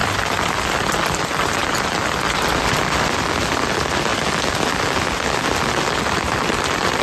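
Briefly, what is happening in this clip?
Steady rain falling and pattering on surfaces, a dense, even hiss that holds at one level throughout.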